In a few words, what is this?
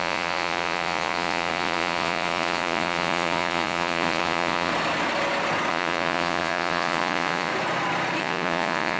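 tractor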